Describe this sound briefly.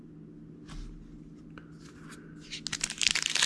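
A trading-card pack wrapper being torn open and crinkled.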